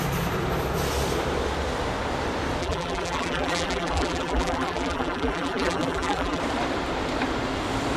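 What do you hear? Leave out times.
City street traffic at an intersection.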